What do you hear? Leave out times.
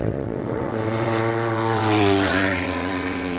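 Classic racing motorcycles passing at speed on a circuit straight. Each engine's pitch drops sharply as it goes by.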